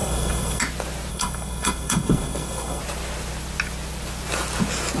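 A few sharp clicks and taps of a metal screwdriver and the aluminum manifold being handled on a tabletop: four quick clicks in the first two seconds, then one lighter click a couple of seconds later.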